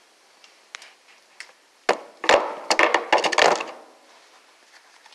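A quick run of loud, sharp knocks and cracks lasting about two seconds, from a hand grabbing and handling the recording device right at its microphone.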